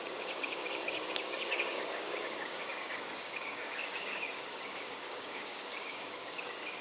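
Insects chirping in the background in short repeated trills, with a scatter of faint ticks and one sharp click about one and a half seconds in.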